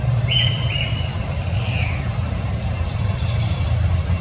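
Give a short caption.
Bird chirps.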